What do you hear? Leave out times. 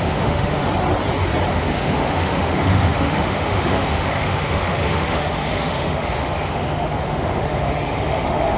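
Inside a Kawasaki–CRRC Sifang CT251 metro train car on the move: the steady rumble of the running train.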